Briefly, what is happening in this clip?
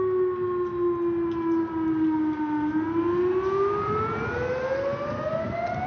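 Federal Signal Modulator outdoor warning siren sounding a slow wail for its scheduled monthly test, really loud.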